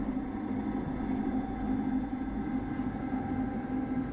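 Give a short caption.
Roller coaster car being driven slowly along the track, giving a steady electric-drive hum with a thin high whine.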